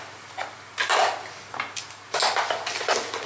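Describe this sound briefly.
The zip of a soft pink toiletry bag being pulled.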